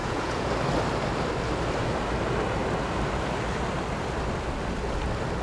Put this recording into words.
Rocks and waves, Very hot weather, Zoom H6 Ms+ Rode NT4